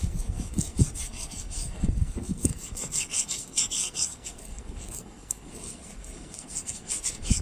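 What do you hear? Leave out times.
Knife slicing through a block of raw mutton tail fat on a wooden board: repeated short scraping strokes, with a few soft knocks of the blade against the wood.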